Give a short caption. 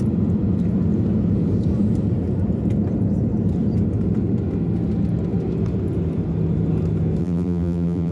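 Cabin noise of an Airbus A320 rolling out on the runway after touchdown, spoilers up.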